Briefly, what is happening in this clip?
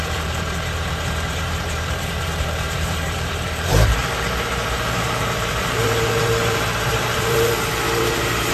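Combine harvester's diesel engine running steadily.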